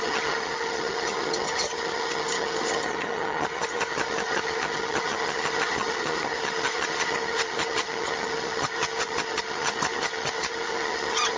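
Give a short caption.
Electric arc welding on a stainless steel exhaust pipe: the arc runs continuously with a steady buzzing tone and rapid, irregular crackling clicks.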